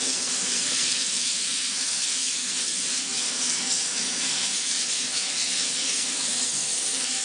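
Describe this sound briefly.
Gravity-feed compressed-air spray gun hissing steadily as it sprays chrome coating.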